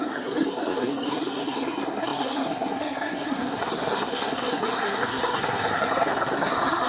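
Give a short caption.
Sound-fitted Bachmann Class 205 'Thumper' DEMU model running past on the track, its decoder playing the diesel engine sound through a small speaker, mixed with the whirr and clatter of the model's gears and wheels.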